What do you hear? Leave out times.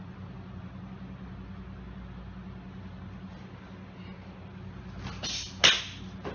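Solo karate kata (Naihanchi shodan) performed on gym mats: sharp snaps and cracks of the cotton gi and body as techniques are thrown.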